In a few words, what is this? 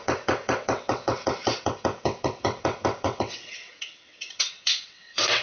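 pen on paper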